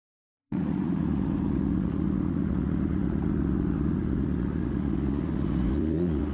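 Sport motorcycle engine running steadily at low road speed after a moment of silence, with a brief rise and fall in revs near the end.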